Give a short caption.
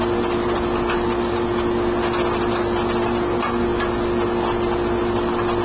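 Eggs frying in a skillet on an electric stove: light crackling and ticking over a steady hum.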